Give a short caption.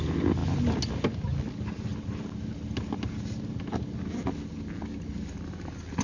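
Sports coupes driving slowly past close by, their engines running at low revs.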